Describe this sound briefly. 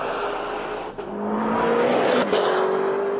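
Car engine accelerating hard in two runs. Each run climbs in pitch and loudness.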